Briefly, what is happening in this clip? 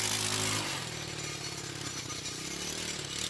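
A TaoTao 150cc single-cylinder four-stroke ATV engine being ridden, its pitch climbing and dropping over and over as the throttle is opened and eased off. Bursts of rushing noise come and go with it.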